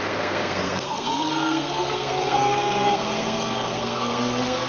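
A steady engine hum, then an abrupt switch about a second in to a heavy diesel engine revving up: its pitch rises and then holds at high revs. The engine sound fits the truck crane's engine working its hydraulics under the weight of an overturned tanker trailer.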